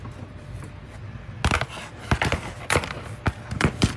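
A phone being fitted onto a metal stand: a quick, irregular run of sharp clicks and knocks of handling noise, starting about one and a half seconds in.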